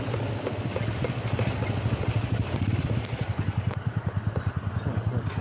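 Small motorcycle engine running as the bike rides along, its exhaust a steady rapid low pulsing.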